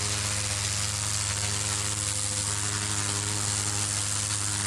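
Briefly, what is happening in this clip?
Pressure washer running with a steady low hum, its lance jet hissing as it sprays water onto slate roof tiles.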